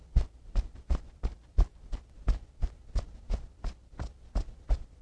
footsteps on a stone/concrete floor. It can also be looped.